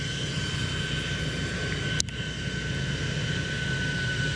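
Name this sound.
engine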